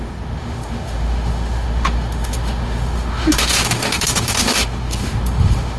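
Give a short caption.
Tarot cards being shuffled by hand.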